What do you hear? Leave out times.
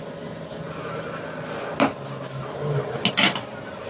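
A few sharp clinks of metal hand-mixer beaters against a metal mixing bowl.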